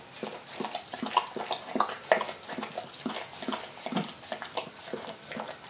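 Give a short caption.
Husky mother licking a newborn puppy clean, giving faint, irregular wet licking and smacking sounds.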